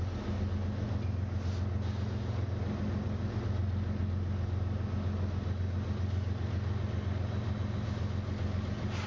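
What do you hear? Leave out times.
Norfolk Southern diesel-electric road locomotives approaching and drawing alongside at the head of a tank-car train, their engines giving a loud, steady low drone.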